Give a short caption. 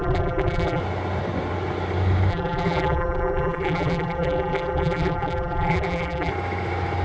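Crawler hydraulic excavator's diesel engine running, swelling louder several times under load as the machine digs and swings.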